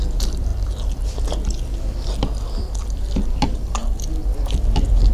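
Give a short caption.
A person chewing and eating chicken momos, with many short sharp mouth clicks and smacks throughout.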